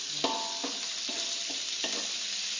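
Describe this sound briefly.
Cut eggplant pieces sizzling as they deep-fry in hot oil in a wok.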